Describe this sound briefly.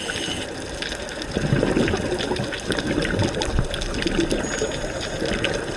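Scuba diver breathing through a regulator underwater.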